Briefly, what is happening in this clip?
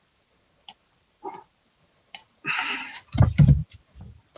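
Computer mouse clicks and keyboard keystrokes, sparse and quiet.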